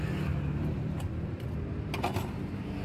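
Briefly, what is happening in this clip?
Street traffic with a motor vehicle engine running steadily nearby, a low drone, broken by a few sharp clicks.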